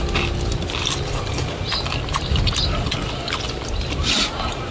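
Close-up eating sounds: chewing and lip-smacking with scattered short wet clicks, and a louder mouth noise about four seconds in, over a low rumble.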